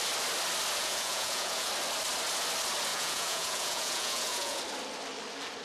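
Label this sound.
race cars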